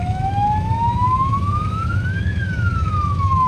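Wailing siren gliding slowly up in pitch for about two and a half seconds, then back down, over the low rumble of a moving vehicle.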